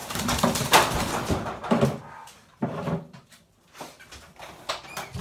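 A wet puppy shaking itself off, a spraying, flapping burst of about two seconds, followed by shorter scuffling bursts.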